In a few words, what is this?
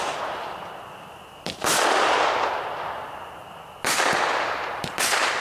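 firework cake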